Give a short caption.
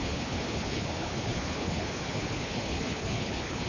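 Spillway discharge below a dam: a heavy flow of floodwater rushing and churning over rocks, a loud, steady rush of water.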